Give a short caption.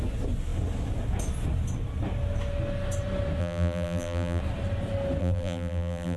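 Tokyu 9000 series electric train running, its Hitachi early-type GTO-VVVF inverter and traction motors over a heavy rumble, with scattered clicks.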